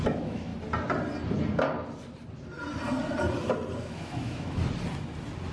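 A cast bronze propeller-shaft housing knocking and scraping as it is pushed and twisted through the shaft hole in a fibreglass hull, several sharp knocks over a steady low rumble.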